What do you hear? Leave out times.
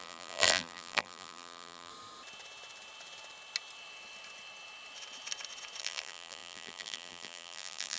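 Scattered clicks, taps and metal knocks of an aluminium headphone amplifier case being reassembled by hand.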